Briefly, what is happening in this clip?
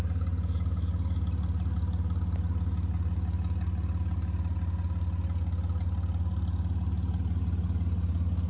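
2005 Jeep Wrangler TJ's 4.0 L straight-six engine idling steadily, a deep even rumble.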